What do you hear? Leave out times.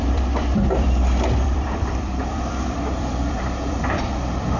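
Diesel engine of a LiuGong 915E hydraulic excavator running steadily under load as it digs earth.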